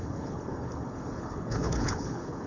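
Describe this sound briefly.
Steady low rumble of a car's engine and tyres on the road, heard from inside the cabin while driving.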